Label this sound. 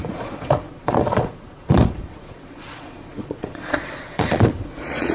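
knocks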